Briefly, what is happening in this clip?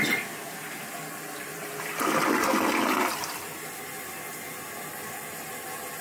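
Toilet flushing.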